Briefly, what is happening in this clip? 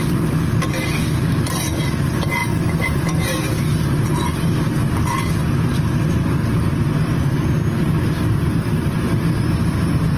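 Sweet potato pieces frying in oil in a nonstick pan, with light crackling and the occasional scrape of a spatula turning them, over a loud steady low rumble.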